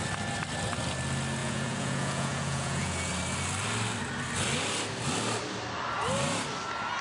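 Monster truck engine running with a steady low drone, then revving hard in surges as the truck accelerates and jumps over a row of crushed cars.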